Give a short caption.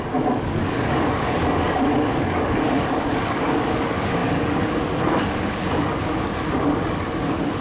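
Sendai subway 2000 series linear-motor train running at speed, heard from behind the driver's cab: a steady rumble of steel wheels on rail with a few humming tones.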